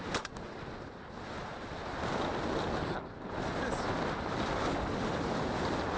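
Wind buffeting the microphone of a body-worn camera, a loud steady rush that grows stronger about two seconds in, with one sharp click near the start.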